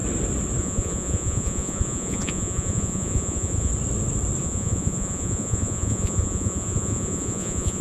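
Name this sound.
mud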